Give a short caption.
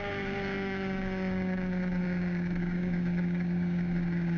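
Motorcycle engine running while riding at road speed, over a steady rush of wind and road noise. The engine note rises slightly.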